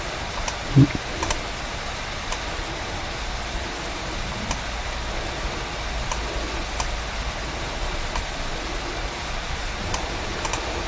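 Computer mouse clicks, single and spaced a second or two apart, over a steady faint hiss.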